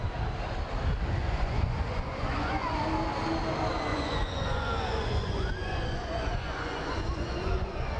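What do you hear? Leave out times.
A rail ride's train running on its track, a steady rumble with a high whine that slowly rises and falls, under people's voices.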